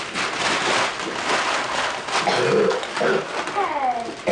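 Wrapping paper rustling and crumpling, with short bits of voice and a brief sound falling in pitch about four seconds in.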